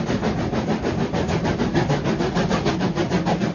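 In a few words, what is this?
steam locomotive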